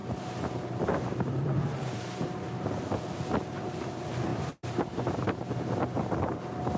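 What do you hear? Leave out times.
Inflatable chase boat's motor running at speed while the hull slaps through choppy water and spray splashes over the tube, with heavy wind buffeting the microphone.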